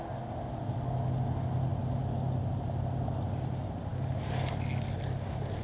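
A motor hums steadily and low throughout. In the last two seconds a spinning reel is cranked with quick clicks and rattles as a fish is reeled up through the ice hole.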